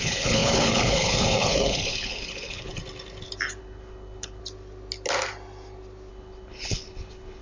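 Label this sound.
sewing machine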